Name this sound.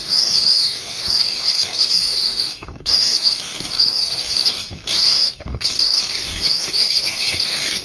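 angle grinder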